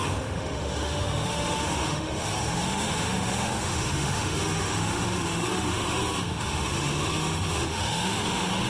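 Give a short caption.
Several demolition derby cars' engines revving hard, pitch rising and falling again and again as they push and ram each other, with a few sharp bangs of metal hitting metal.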